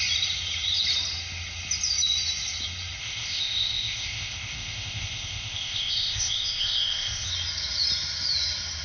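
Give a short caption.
Many small birds chirping.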